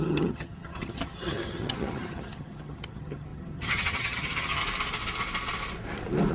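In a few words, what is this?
cat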